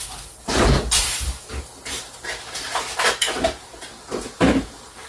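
A few scattered knocks and clunks of kitchen things being handled, the loudest about a second in with a dull thud.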